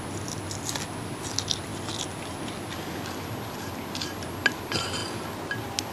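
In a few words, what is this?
campfire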